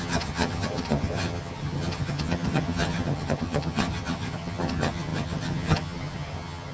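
Metal hive tool scraping sticky propolis off the top rim of a wooden beehive box in quick, uneven strokes, with one sharper knock about five and a half seconds in.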